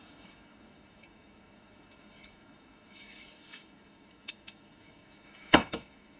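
A miniature metal sword in its scabbard handled in cloth gloves: faint clicks and a short rub, then two sharp clacks close together about six seconds in as it is set down on the table.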